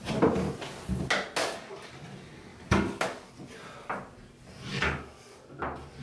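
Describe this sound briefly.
Several irregular knocks and clatters of a level and broken hard pieces against a fiberglass tub, each short and sharp.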